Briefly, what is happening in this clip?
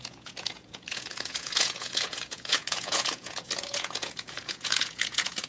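Trading cards rustling and sliding against one another as a stack is flipped through by hand, in quick crisp flurries.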